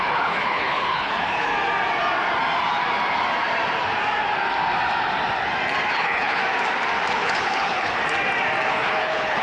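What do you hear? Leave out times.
Spectators in a large sports hall talking and calling out all at once: a steady hubbub of many overlapping voices, with a few high shouts standing out now and then.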